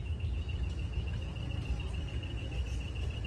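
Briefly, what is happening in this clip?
Low, steady rumble of a heavy truck's engine running, with a steady high-pitched tone above it.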